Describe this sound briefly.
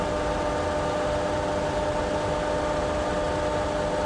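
Steady simulated jet engine and airflow noise inside a Boeing 737 Classic full flight simulator cockpit on a single-engine approach: an even rushing noise with several unchanging hum tones over it.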